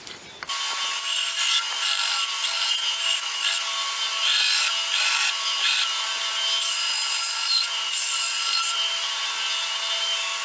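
Belt grinder running with a steady whine and hiss that comes in suddenly about half a second in, as a forged steel knife blade is held against the abrasive belt; several short, harsher stretches of grinding come between about one and a half and five and a half seconds in.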